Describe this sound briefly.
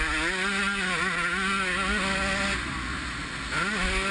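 1993 Honda CR125 single-cylinder two-stroke motocross bike ridden hard, its engine revving up and dropping back again and again as the rider works the throttle and shifts.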